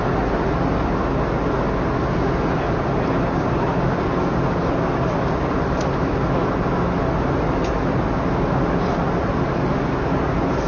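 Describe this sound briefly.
Steady drone of a Ferry Sunflower car ferry underway: a low engine hum under an even rush of wind and water.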